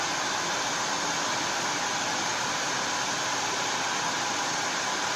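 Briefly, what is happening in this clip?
Industrial gauze drying machine running: a loud, steady hiss of machinery with a few faint steady whining tones in it, unchanging throughout.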